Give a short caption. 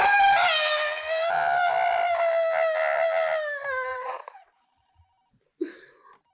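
A telephone ringing faintly.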